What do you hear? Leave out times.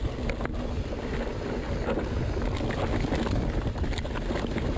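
Mountain bike descending a dusty trail at speed, heard from a camera on the rider: steady wind rumble on the microphone with tyre noise and the clatter of the bike over rough ground.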